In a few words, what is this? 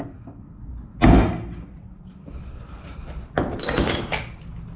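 drill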